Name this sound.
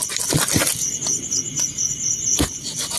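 knife chopping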